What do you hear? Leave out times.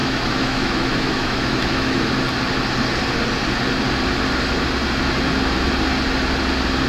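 Steady mechanical hum under an even hiss, like a running fan.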